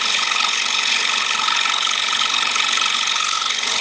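Excalibur scroll saw running steadily, its fine number 2 blade cutting through half-inch maple.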